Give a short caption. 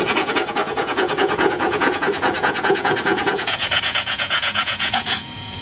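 Clear polycarbonate 1:10 RC car body shell being handled and cut with curved scissors.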